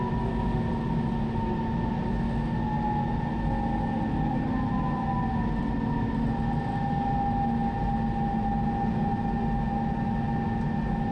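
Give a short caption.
Siemens C651 metro train's traction motors whining over a steady running rumble inside the car.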